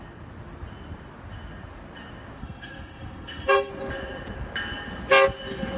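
Metrolink commuter train's horn giving two short toots about a second and a half apart as the train approaches. Under them a steady whine from the oncoming train grows louder.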